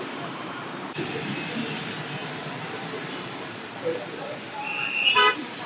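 Busy street traffic running steadily, with a vehicle horn sounding once, briefly and loudly, near the end.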